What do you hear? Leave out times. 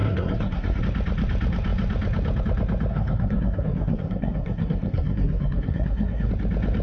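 Fishing boat's engine running steadily at a low, even pace, with a fast rhythmic chug.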